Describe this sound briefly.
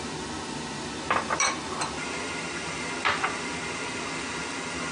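A steady mechanical kitchen hum whose low tone shifts a few times.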